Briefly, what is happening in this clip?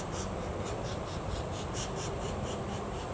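Insects calling.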